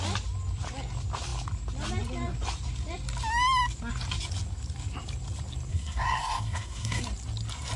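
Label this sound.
monkey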